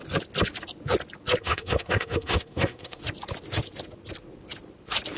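Strips of tape being peeled off a guitar's fingerboard, a quick irregular run of small crackling tears with a short pause near the end.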